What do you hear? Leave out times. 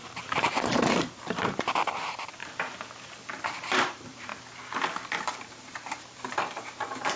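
Packaging of a small USB hub handled by hand: the cardboard box and a clear plastic bag rustling and crinkling, with many irregular clicks and taps.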